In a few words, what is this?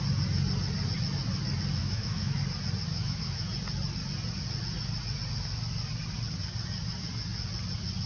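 insects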